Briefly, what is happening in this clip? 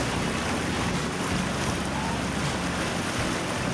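Motorboat under way at a steady speed: the engine's drone under water rushing past the hull, with wind buffeting the microphone.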